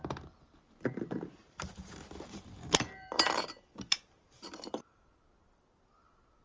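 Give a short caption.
Irregular clinks, taps and knocks of small metal parts and tools being handled on a metal workbench while a lamp's steel handle bracket and aluminium base are reassembled. The sharp taps come singly and in short clusters.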